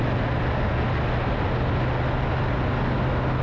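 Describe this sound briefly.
Kitfox STi light aircraft's engine and propeller droning steadily in cruise, heard with wind noise from on board.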